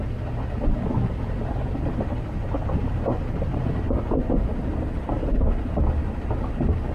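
Jeep Cherokee XJ driving off-road: a steady low rumble with irregular knocks and thumps from the body jolting over rough ground, most of them in the middle and latter part.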